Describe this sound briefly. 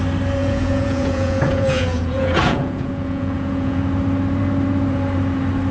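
Kobelco SK250LC excavator's diesel engine running steadily as it digs sand, its note sagging briefly a couple of times as the hydraulics take load. About six sharp knocks and clanks from the bucket and boom come through over it.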